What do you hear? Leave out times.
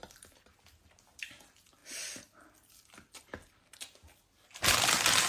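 Eating by hand: fingers working rice and patin fish on a plate, with small mouth and chewing clicks.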